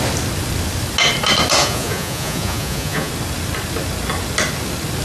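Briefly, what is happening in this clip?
Light clicks and clinks of a hand tool and the planer-knife sharpening jig being handled while the jig is loosened to set its angle.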